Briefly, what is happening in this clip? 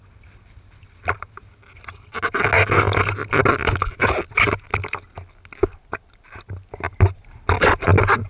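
Sea water slapping and sloshing against a half-submerged action camera as it bobs in small waves, in irregular splashes.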